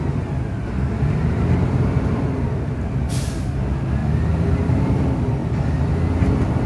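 Asphalt paver's diesel engine running steadily with a low rumble. A short, sharp hiss comes about three seconds in, and two fainter ones near the end.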